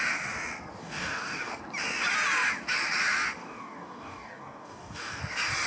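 Crows giving a run of about five harsh caws, each under a second, with short gaps between: the alarm calls of birds mobbing an intruder near their young.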